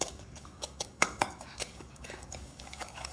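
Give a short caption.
Wire hand whisk stirring a dry cake mix of flour and brown sugar in a pan, its wires clicking and scraping against the pan in quick, irregular runs of taps.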